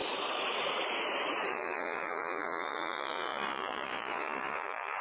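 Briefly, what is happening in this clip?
Shallow stream running over rocks: a steady rush of water.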